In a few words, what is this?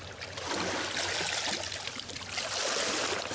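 waves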